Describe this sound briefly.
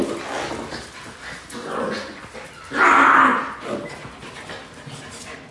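Shiba Inu puppies and a small white dog play-fighting, with a few short barks and yaps.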